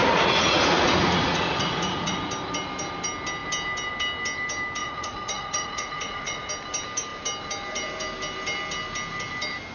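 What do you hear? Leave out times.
Level-crossing warning bells ringing in a fast, even rhythm while a Stadler GTW diesel multiple unit passes.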